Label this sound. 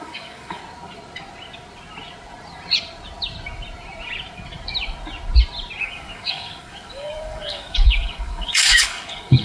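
camera shutter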